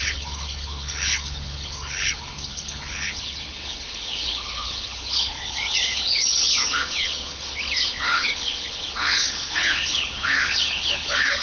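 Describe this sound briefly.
Wild birds singing and chirping in a spring chorus: many short chirps and whistled phrases.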